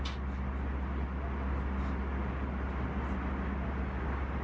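Airbus A320 cabin noise in flight: a steady deep rumble of engine and airflow noise with a low hum, and one short tick just after the start.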